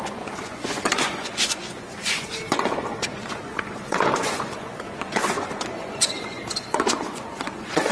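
Tennis rally opening with the serve: seven sharp racket strikes on the ball about every second and a half, the two players hitting in turn, with fainter ball bounces and court noises between.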